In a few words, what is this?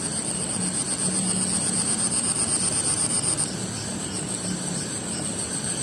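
insects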